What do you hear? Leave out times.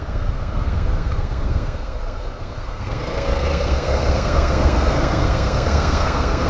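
Yamaha Lander 250 single-cylinder motorcycle engine running low while creeping and waiting in traffic.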